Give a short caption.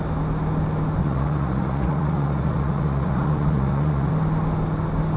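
TVR V8S's Rover V8 engine running at a steady cruise, a constant drone over tyre and road noise, heard from inside the car.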